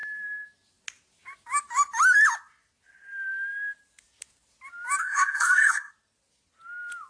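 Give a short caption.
Black-naped oriole (kepodang) calling at close range.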